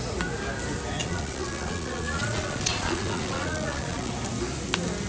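New York steak and shrimp sizzling steadily on a hot Korean BBQ tabletop grill, with a few sharp clicks of metal tongs on the grill.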